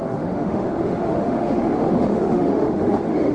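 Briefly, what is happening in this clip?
Electric-locomotive-hauled passenger train arriving alongside a platform: wheels clattering over the rail joints as the coaches roll past.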